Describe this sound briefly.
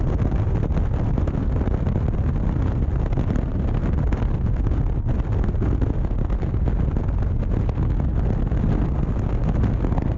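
Wind buffeting the microphone of a motorcycle-mounted GoPro at highway cruising speed, with the motorcycle's engine and tyre noise underneath. It is a steady, loud, low noise that does not change.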